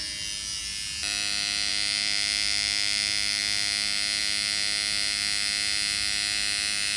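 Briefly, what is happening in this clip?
Tattoo machine running with a steady electric hum as the needle works ink into skin.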